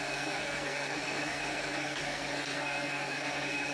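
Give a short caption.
Thermomix food processor blending onion sauce at a steady high speed: an even motor whine with a low hum underneath, holding the same pitch throughout.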